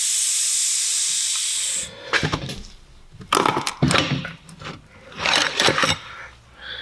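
Compressed air venting with a steady loud hiss from a pneumatic CV boot-expander tool as its pressure is released, cutting off sharply about two seconds in. Then come a few sharp clacks and rubbing sounds as the rubber boot is worked off the tool's metal fingers onto the joint.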